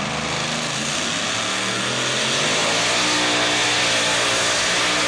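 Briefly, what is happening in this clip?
Supercharged two-wheel-drive pulling truck's engine revving up and running at full throttle as it pulls the weight-transfer sled.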